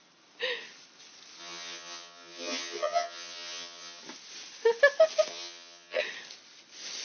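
Thin plastic shopping bag rustling and crinkling in short bursts as a cat struggles with its handle caught around her body.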